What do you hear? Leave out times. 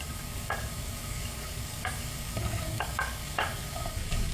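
A wooden spatula knocks against a plate and a nonstick frying pan.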